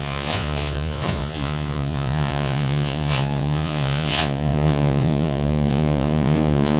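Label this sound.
spade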